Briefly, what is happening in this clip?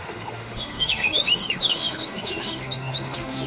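Kecial kuning, the yellow white-eye of Lombok, chattering busily.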